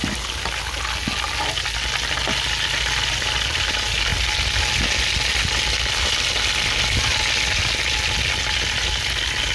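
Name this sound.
frying oil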